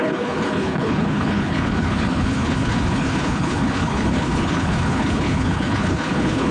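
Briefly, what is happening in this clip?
Amtrak passenger train with P42DC locomotives passing close by, its cars rolling over the rails with a steady rumble. The locomotive's horn sounds ahead of the cars.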